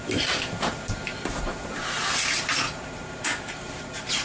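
Metal shower-door bottom track being pried loose with a screwdriver and lifted off the shower pan: a run of sharp clicks and knocks, a longer scrape about two seconds in, then more knocks.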